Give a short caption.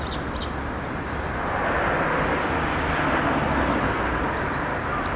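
Road traffic passing on the road below.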